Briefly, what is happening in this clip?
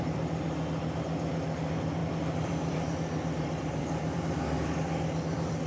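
John Deere 648D skidder's turbo diesel engine running steadily while it warms up.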